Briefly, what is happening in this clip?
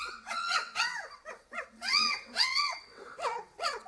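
Three-week-old puppies whimpering and squealing.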